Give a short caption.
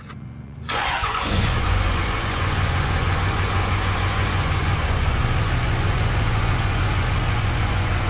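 Cummins 5.9-litre turbo-diesel inline-six of a 2005 Dodge Ram 2500 running at a steady idle as the pickup backs slowly out.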